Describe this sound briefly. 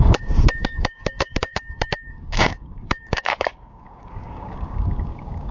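Clatter from a crash on a road-bike descent.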